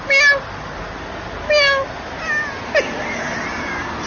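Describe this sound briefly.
A cat meowing again and again, several long calls falling in pitch.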